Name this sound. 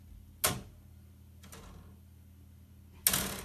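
taps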